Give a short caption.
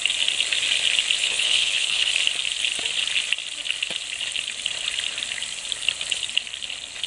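Food frying in hot oil: a steady sizzle with fine crackling.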